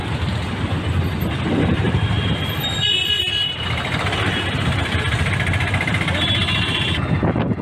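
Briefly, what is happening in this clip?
Auto-rickshaw engine running along with the surrounding street traffic, heard from inside the open-sided rickshaw as it moves.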